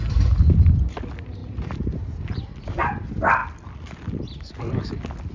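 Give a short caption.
Footsteps on a gravel-and-dirt path as a dog is walked on a leash, with a few short voice-like sounds.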